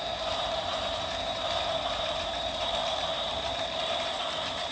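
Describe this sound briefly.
Toy train's small motor and gears running: a steady whirr with a fast, even ticking.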